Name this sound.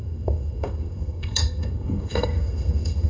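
cordless screwdriver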